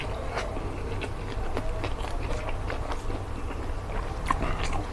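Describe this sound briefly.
Close-miked eating: a man chewing and biting curried fish-head meat and rice eaten by hand.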